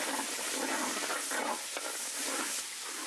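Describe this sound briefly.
Tomato and cashew paste sizzling loudly as it hits the hot oil and fried onion masala in a large pot, and is stirred in with a long ladle.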